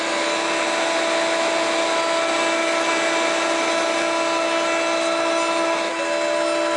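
Trim router with a chamfer bit running at full speed in a benchtop router table while small wooden pieces are routed: a steady high whine over a rush of noise. One tone dips slightly about five and a half seconds in.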